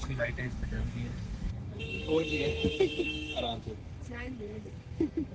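People talking inside a moving car over the low rumble of the road. The rumble cuts off about one and a half seconds in, and a steady high tone sounds for about a second and a half among excited voices.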